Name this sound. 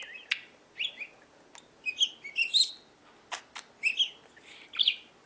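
budgie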